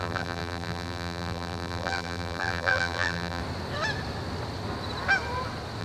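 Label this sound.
bird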